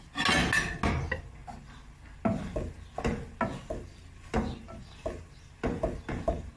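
Wooden spoon stirring noodles in a speckled nonstick saucepan and knocking against the pot: a loud burst of clatter about half a second in, then irregular knocks, two or three a second.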